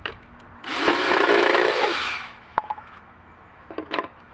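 Handheld power saw cutting through a thin wooden paddle blank for about a second and a half, shaping the blade smaller and rounder. A few light knocks and clicks come before and after the cut.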